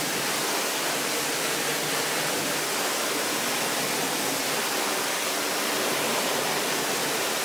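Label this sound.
water spray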